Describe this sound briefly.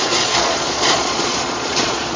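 Fire hose spraying water onto a smoking burned building.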